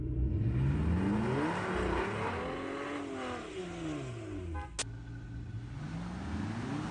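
Pickup truck engine revving up and falling back twice under load on a tow strap, with tyres spinning on ice during an attempt to pull a stuck vehicle free. A single sharp crack sounds about four and a half seconds in.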